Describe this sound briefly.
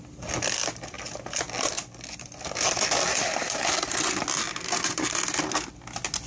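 Zipper being pulled open around a clear vinyl toy bag, with the stiff plastic crinkling and rustling as it is handled, an uneven scratchy noise full of small clicks.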